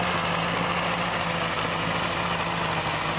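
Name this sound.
tractor engine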